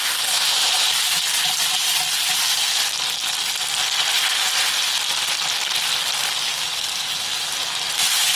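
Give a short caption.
Oil and a spice sauce sizzling in a hot wok while a spatula stirs and scrapes it, giving short clicks over a dense hiss.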